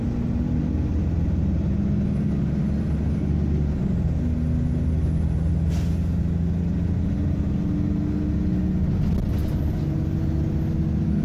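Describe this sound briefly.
Optare Tempo single-deck bus heard from inside the saloon while under way: the engine pulling steadily, its note stepping in pitch a few times as the automatic gearbox changes gear.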